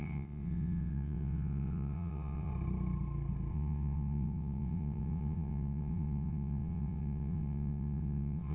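2015 Subaru WRX's turbocharged 2.0-litre flat-four idling steadily through a straight-piped exhaust (catless J-pipe and single-wall axle-back), heard right at the tailpipe. The revs settle in the first half-second.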